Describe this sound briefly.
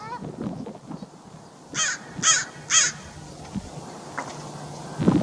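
Waterfowl calling repeatedly: short calls at irregular intervals.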